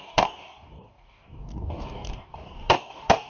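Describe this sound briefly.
Semi-automatic pistol fired rapidly, dozens of shots in quick pairs, in three strings separated by stretches of scuffing noise as the shooter moves between positions during a timed course of fire.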